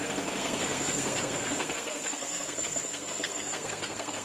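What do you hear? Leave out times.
Steam traction engine working hard up a hill.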